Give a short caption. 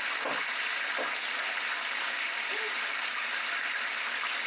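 Catfish nuggets frying in melted butter in a pan: a steady sizzle.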